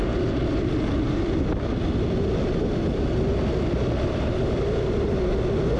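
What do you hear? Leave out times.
Motorcycle engine running under way with steady wind noise.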